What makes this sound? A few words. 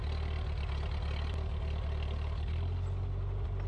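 tractor engine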